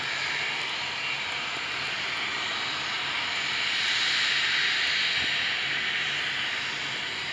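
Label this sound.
jet engine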